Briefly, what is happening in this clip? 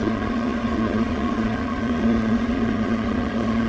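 Egg incubator's fan motor humming steadily, a low even drone with a single strong tone.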